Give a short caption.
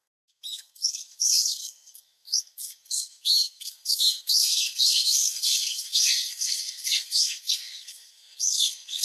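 Brown-eared bulbul nestlings begging for food: a dense chorus of rapid, high chirps.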